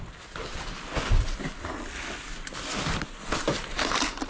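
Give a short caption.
A person moving about and handling things in a small enclosed space: irregular knocks, thumps and rustling.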